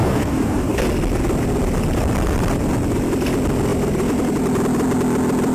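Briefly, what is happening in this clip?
Dirt bike engine heard close up from the rider's helmet camera.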